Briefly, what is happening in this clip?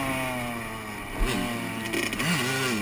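Honda CR85 two-stroke dirt bike engine heard from on board, revving up and down with repeated quick drops in pitch as it shifts gears, over a haze of wind rush.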